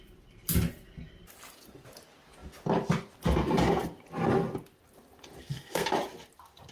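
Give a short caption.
Scattered knocks and handling sounds.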